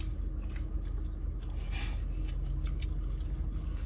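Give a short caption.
Chewing and eating noises close to the microphone, with scattered small clicks and rustles, over a steady low hum inside a car.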